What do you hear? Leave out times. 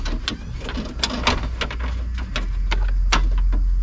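Repeated clicks and knocks of metal and plastic parts being handled inside a car door with its trim panel off, with stretches of low rumble.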